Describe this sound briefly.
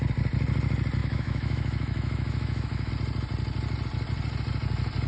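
CFMOTO 800NK's 799 cc parallel-twin engine idling steadily, heard close to its Euro 5 twin-outlet exhaust silencer.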